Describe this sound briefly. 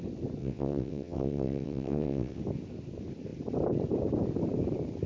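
Wind buffeting the microphone: a low, noisy roar that swells and fades in gusts.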